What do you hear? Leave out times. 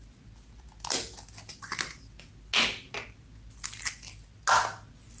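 A thin plastic slime container and the floam (foam-bead slime) inside it crackle and crunch under the fingers, in four sharp crunches with smaller crackles between them.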